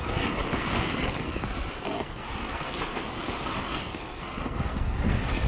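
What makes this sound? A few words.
skis on snow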